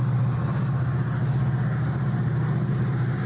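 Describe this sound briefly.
Metra MP36PH-3S diesel locomotive's engine running at close range, a steady low drone, while the train starts to move.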